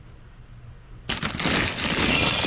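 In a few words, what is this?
LEGO bricks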